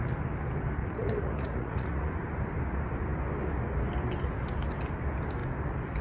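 Small birds chirping briefly, twice, over a steady low outdoor rumble, with a few faint clicks.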